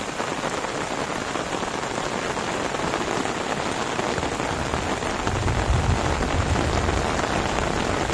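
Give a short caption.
Heavy rain falling on rice fields and a concrete path, a steady dense hiss.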